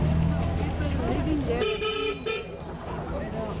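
A vehicle horn honks twice in a crowded street, a toot of about half a second roughly two seconds in and a short one right after, over the low running of an engine and the voices of people around.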